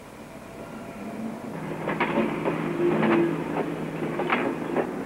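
Industrial machinery humming with repeated metallic clanks. It fades in and grows louder from about one and a half seconds in.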